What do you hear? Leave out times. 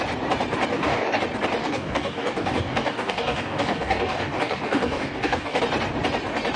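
Indian express passenger train of LHB coaches passing close at speed.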